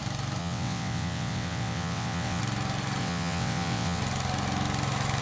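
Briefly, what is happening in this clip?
Engine of a three-gang lawn mower rig running steadily.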